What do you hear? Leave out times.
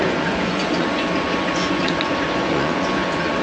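Steady hum and hiss from the Sunnen SV-30 CNC vertical hone standing idle between passes, with honing oil trickling and dripping. A few light ticks come from a dial bore gauge worked in the cylinder.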